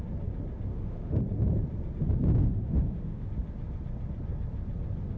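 Thunder rumbling, loud and low, swelling about one and a half to three seconds in, then cut off suddenly at the end.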